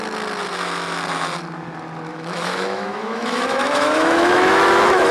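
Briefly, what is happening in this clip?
Sport motorcycle engine heard onboard.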